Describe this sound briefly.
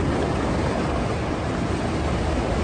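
Small sea waves breaking and washing up a sandy beach in a steady hiss, with wind rumbling on the microphone.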